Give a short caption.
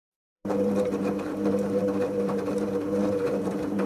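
Hoover Optima OPH714D front-loading washing machine's drum motor humming as it turns a wet load of towels in a pre-wash tumble.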